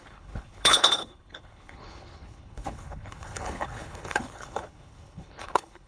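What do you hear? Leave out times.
Hands rummaging through rubbish in a plastic wheelie bin: packaging rustling and shifting, with bottles clinking against each other in a string of short clatters.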